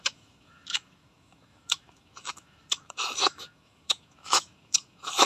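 A person eating cooked snails by hand, sucking the meat out of the shells: about a dozen short, sharp slurps and smacks at irregular intervals, a few drawn out longer, mixed with chewing.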